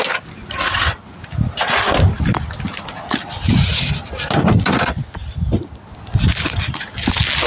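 Irregular scraping, rubbing and knocking of metal parts and tools being handled during repair work on a car, in short uneven bursts with no steady rhythm.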